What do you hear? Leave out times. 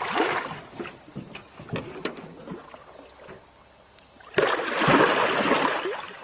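Canoe paddle strokes splashing and swishing in lake water, in uneven bursts with quieter pauses between them.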